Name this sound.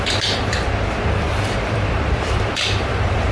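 nail clipper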